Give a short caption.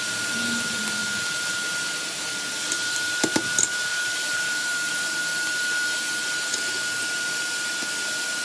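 Forge blower running steadily: an even hiss with a constant high whine.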